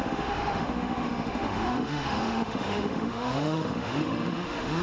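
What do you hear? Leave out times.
1998 Kawasaki KX250 two-stroke dirt bike with V-Force reeds and an FMF exhaust, ridden hard: the engine's pitch climbs and falls again and again as the throttle is opened and shut through the gears.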